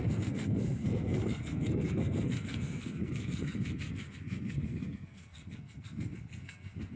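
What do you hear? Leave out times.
Mechanical blueberry harvester running in the field.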